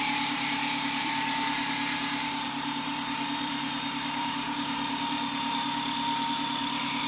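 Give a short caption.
Automatic wood-turning lathe running steadily: a constant motor hum under the hiss of cutters shaving a spinning wooden dowel into a handle.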